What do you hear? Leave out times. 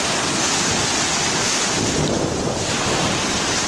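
Sea waves breaking and washing up a sandy beach, swelling and easing with each wave, with wind rumbling on the microphone. The sound fades out gradually.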